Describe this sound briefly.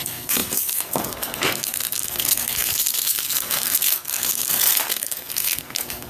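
Foil trading-card pack wrappers crinkling and tearing, mixed with baseball cards being handled and flipped through by hand: an irregular run of short crackles and snaps.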